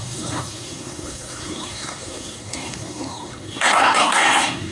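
Stainless-steel kitchenware clinking: a brief knock as drained rice is tipped from a steel strainer onto a steel plate, then a short clatter of a utensil against the plate about four seconds in, with near quiet between.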